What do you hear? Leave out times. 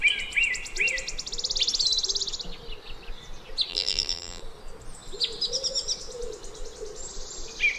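Forest birds chirping and trilling, many short high calls overlapping.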